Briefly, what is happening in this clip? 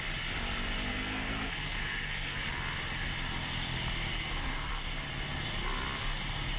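Dirt bike engines running at speed, close by, one of them a Yamaha.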